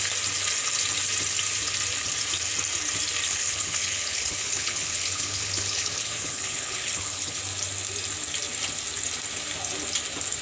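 Chopped onion frying in oil in a steel pot: a steady sizzling hiss that slowly grows a little quieter.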